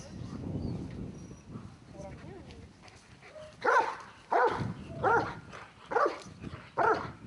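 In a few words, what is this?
dog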